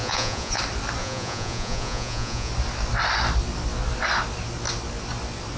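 Small wood fire being tended by hand: a few sharp snaps and ticks, and two short rustling scrapes as the embers and sticks are stirred, over a steady low background rumble.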